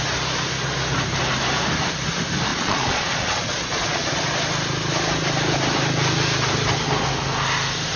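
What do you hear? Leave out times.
A high-pressure washer jet hisses steadily as it sprays water over a motorcycle's underside and wheels.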